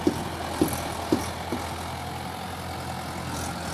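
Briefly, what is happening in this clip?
Swaraj 843 XM tractor's three-cylinder diesel engine running steadily at idle, with scattered short knocks and clanks.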